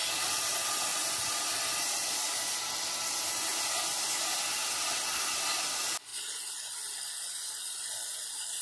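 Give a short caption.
Belt sander running with a bearing-steel knife blank held against its abrasive belt: a loud, steady grinding hiss over the motor's hum.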